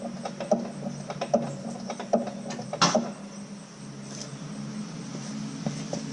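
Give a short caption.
Hydraulic floor jack being pumped.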